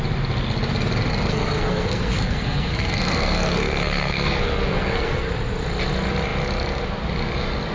虎尾新吉里, Huwei Township - At the intersection
temple fair, Baishatun Matsu Pilgrimage Procession, Firecrackers and fireworks
Yunlin County, Huwei Township, 3 March 2017